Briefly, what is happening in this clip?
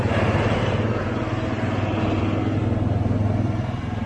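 A truck engine runs steadily while its tipped box dumps chopped silage.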